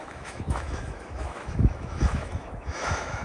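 Footsteps on a dirt bank, a few soft irregular steps with light rustling.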